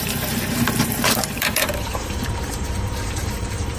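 A few light clicks and knocks from parts being handled in the engine bay as a coolant hose is moved, four of them within the first two seconds, over a faint steady low hum.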